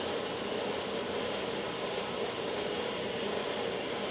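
Dayton horizontal metal-cutting bandsaw running steadily, its blade cutting through the workpiece under flood coolant, near the end of the cut.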